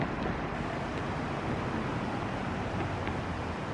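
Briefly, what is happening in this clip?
Road traffic crossing a bridge.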